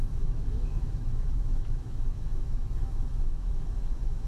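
Steady low rumble of a van driving, engine and road noise heard from inside the cabin.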